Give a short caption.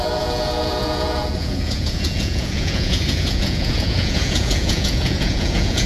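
CSX freight train rolling past, the cars' wheels rumbling and clacking over the rail joints. The locomotive's horn sounds in blasts.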